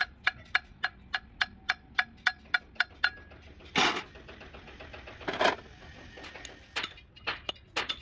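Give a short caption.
Hand tools working on metal parts.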